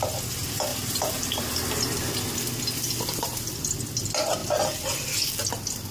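Fried potato and pointed gourd pieces being tipped out of a hot kadai onto a steel plate: scattered light clicks and scrapes of the pieces landing, over a faint sizzle of still-hot oil, with a sharper clink about four seconds in.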